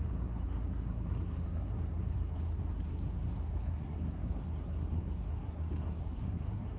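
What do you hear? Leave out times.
Isuzu Erga city bus engine running, heard from inside the bus: a steady low drone.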